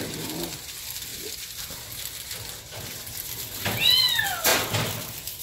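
Havana Brown kitten giving one short, high meow that rises and falls in pitch, about three and a half seconds in. A sharp click follows just after it.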